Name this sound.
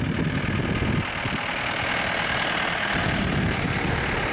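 vehicle engine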